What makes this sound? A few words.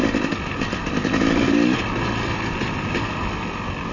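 motorcycle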